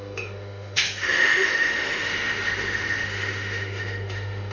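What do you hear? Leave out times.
Mahlkönig EK43 flat-burr coffee grinder's motor running with a steady hum.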